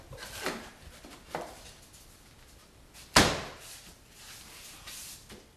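Laminate floor plank being laid and locked into place: a few light knocks and clicks, then one loud sharp clack about three and a half seconds in as the board comes down flat on the floor.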